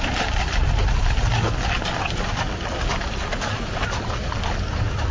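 Horse-drawn carriage passing on gravel: scattered clopping of horses' hooves and the crunch of the wheels, over a low rumble.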